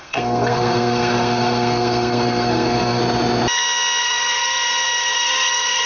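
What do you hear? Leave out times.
Drill press spinning a cloth buffing wheel to buff paste wax on a walnut letter opener: a steady motor hum with a high whine.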